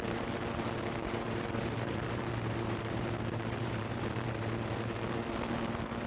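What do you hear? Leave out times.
Electric motor and propeller of a small FPV radio-controlled plane in flight, heard from on board: a steady hum under a rush of wind.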